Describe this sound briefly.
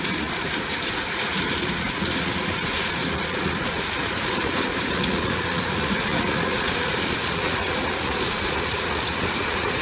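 New Holland TC5070 combine harvester running steadily while harvesting sunflowers, a continuous engine and threshing-machinery hum.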